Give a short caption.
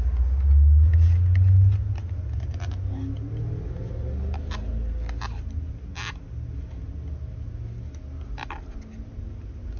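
Handling noise of a Samsung Galaxy A42's plastic back cover being turned over in the hands.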